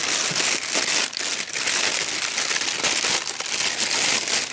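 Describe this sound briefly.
Thin plastic bag crinkling and rustling as hands pull a new washing-machine gearbox out of its wrapping.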